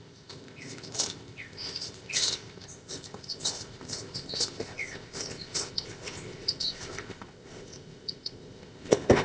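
Small birds chirping in short, high calls, scattered irregularly throughout; faint.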